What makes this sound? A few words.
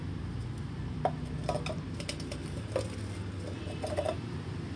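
steel mug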